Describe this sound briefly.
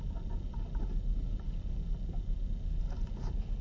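Classroom room noise: a steady low rumble.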